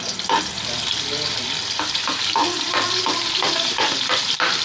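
Chopped onion sizzling in hot ghee, frying toward light golden for a tadka, with a utensil clicking against the pan a dozen or so times as it is stirred.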